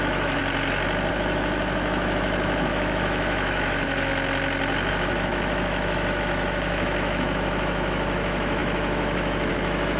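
Takeuchi compact track loader's diesel engine running steadily, working under a heavy load of green lumber on its forks.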